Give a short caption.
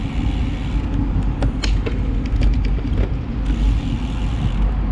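Wind rumbling over the microphone of a camera mounted on a moving bicycle's handlebars, with a few sharp clicks and knocks.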